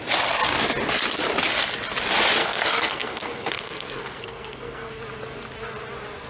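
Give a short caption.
Rustling in dry leaves and handling noise with a few sharp clicks as a handheld camera moves close over the ground.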